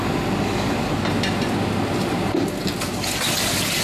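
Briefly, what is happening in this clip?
Steady mechanical hum.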